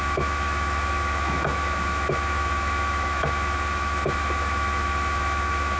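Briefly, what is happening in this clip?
Computer mouse clicking: about eight short, sharp single clicks at uneven intervals, over a steady electrical hum.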